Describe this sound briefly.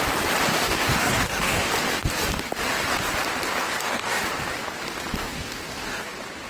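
Heavy rain falling.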